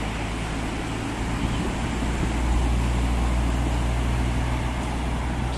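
Road traffic passing on a multi-lane road: a steady wash of tyre and engine noise, with a low vehicle rumble that swells about halfway through and eases off near the end.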